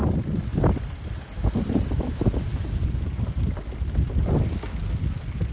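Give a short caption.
Wind buffeting the microphone of a handheld phone.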